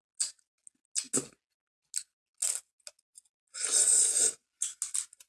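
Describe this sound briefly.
Crab-leg shells cracking and snapping in the hands in a string of short, sharp clicks.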